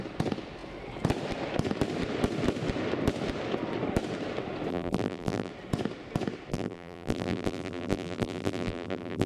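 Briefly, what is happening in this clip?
Consumer firework battery (Max. Power Explosion) firing: a dense, continuous stream of sharp bangs and crackles as its shots burst overhead.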